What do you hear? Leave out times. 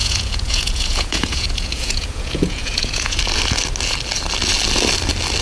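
Packaging wrapping being crinkled and torn open to free small toy weapon accessories.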